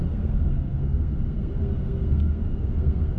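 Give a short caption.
Steady low rumble of the Amtrak Southwest Chief passenger train running at speed, heard from inside the car: wheels on the rails and the car body's drone.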